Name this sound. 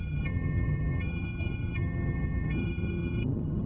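siren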